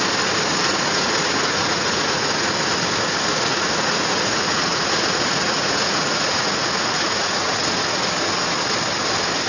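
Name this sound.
rain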